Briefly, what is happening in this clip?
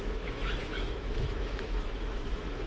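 Riding noise from a bicycle on a rough paved path: a steady rumble of tyres rolling and wind on the microphone.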